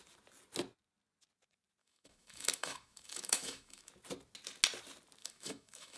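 Butter slime being pressed, squished and stretched by hand, giving a run of short crackles and soft pops. There is a brief gap of silence a little over half a second in.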